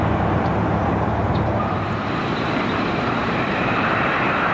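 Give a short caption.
Twin-engine jet airliner (Boeing 777) on final approach and landing: a steady jet-engine roar with a whine that slides down in pitch as the aircraft passes.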